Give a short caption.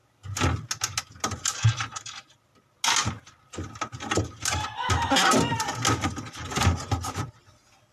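Plastic freezer shelf in a fridge being wrenched and rattled by hand, in bouts of clicking, knocking and scraping of plastic.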